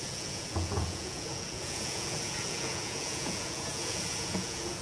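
Tomato paste sizzling in hot oil in a cooking pot, a steady hiss, as a wooden spoon stirs it through the onion and spice masala, with a couple of knocks of the spoon against the pot about a second in.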